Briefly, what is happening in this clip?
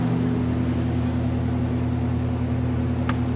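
Garage heater's blower fan running with a steady hum, still turning over after the heat has been switched off. A few faint clicks over it.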